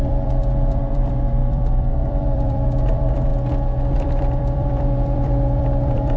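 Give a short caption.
Forestry mulching machine running steadily: a deep diesel engine note under an even, held whine, with scattered faint ticks.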